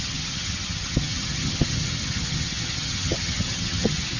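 Steady hiss from a steam locomotive running slowly into a station in wet weather, with a few soft knocks now and then.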